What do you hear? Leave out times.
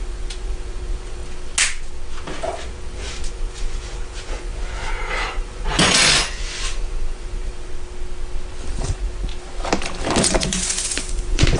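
Cookware and utensils clinking and clattering against a cast-iron Dutch oven in several separate bursts, over a steady low hum.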